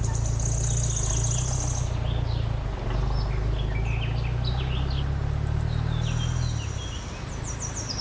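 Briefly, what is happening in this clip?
Birds calling and chirping in repeated trills over a steady hiss of running water.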